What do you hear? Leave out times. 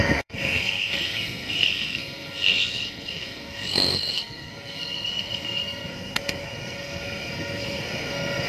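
Wood lathe running with a steady motor whine, spinning a small wooden finial.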